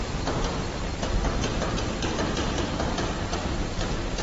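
Light, uneven clicks and taps of a stylus pen tip on a tablet surface during handwriting, about three or four a second.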